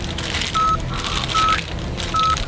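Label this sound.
heart monitor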